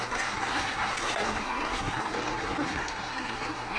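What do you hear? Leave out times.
Outboard motor idling with a steady hum, under water splashing and lapping against the boat's hull.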